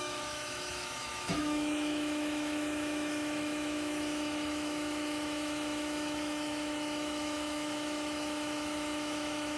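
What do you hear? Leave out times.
Vertical hydraulic clothing baler's electric motor and hydraulic pump running with a steady hum.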